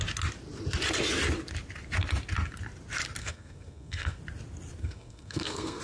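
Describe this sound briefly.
Plastic handling noise as a Hornby OO gauge locomotive chassis is pressed and worked into its plastic body shell to line up the lugs: a handful of sharp plastic clicks among scraping and rustling.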